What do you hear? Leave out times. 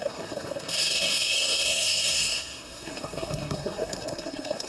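Scuba diver breathing through a regulator underwater.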